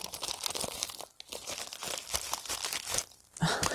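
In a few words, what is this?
packaging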